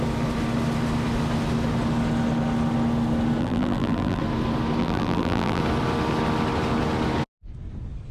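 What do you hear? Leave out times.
Small skiff's outboard motor running at a steady cruising speed, with wind and water noise as the boat crosses a shallow flat.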